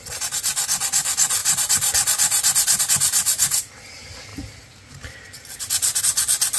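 Fine 1000-grit sandpaper rubbed in quick back-and-forth strokes over a thin piece of can metal, sanding off the burr around a pinhole. A run of strokes lasting about three seconds, a pause, then a shorter run near the end.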